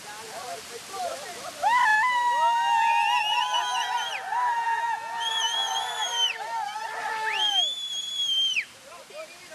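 Waterfall water rushing and splashing over rock, with several men yelling long drawn-out cries together from about one and a half seconds in, the held voices overlapping and breaking off together about eight and a half seconds in.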